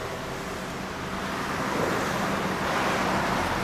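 Road vehicle noise: a steady low engine hum with a wash of traffic noise that grows louder about two seconds in and then holds.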